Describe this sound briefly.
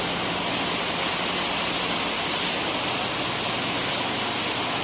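Steady rushing of a high-pressure water jet from a hose, blasting a sand pile down into watery slurry. A low, steady machine hum runs underneath.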